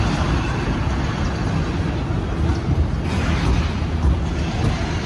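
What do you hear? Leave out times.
Road traffic on a busy city street: a steady rumble of passing cars.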